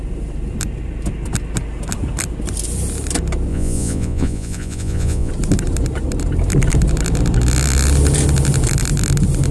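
Road noise inside a moving car: a steady low rumble of engine and tyres, growing louder in the second half, with many small clicks and rattles throughout. One sharper click comes about two and a half seconds in, and a short hiss comes near the end.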